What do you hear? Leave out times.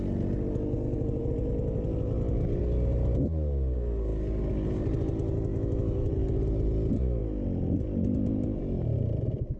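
Dirt bike engine being ridden, its note rising and falling with the throttle.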